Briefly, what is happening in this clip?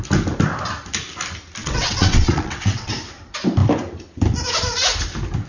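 A dog playing wildly on a hard vinyl floor: a rapid, uneven run of paw thumps and scrabbles, mixed with the dog's own play noises.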